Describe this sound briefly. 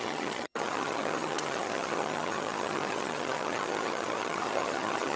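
Mountain stream rushing and splashing over rocks, a loud, steady rush of water. It shifts abruptly in level and tone a few times, with momentary dropouts.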